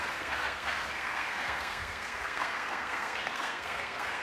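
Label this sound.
audience applause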